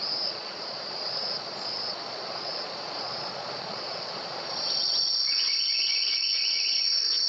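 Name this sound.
insects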